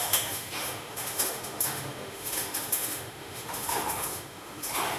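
Dishes and metal utensils clinking and clattering in a kitchen: a string of irregular short, sharp knocks and clinks.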